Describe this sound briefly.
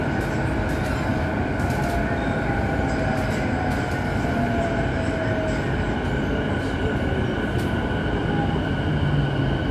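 Interior running sound of a JR East E233 series electric train slowing for a station. The traction motor whine falls steadily in pitch as the train brakes, over a steady rumble of wheels on rail.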